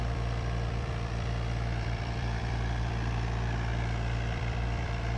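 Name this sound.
excavator engine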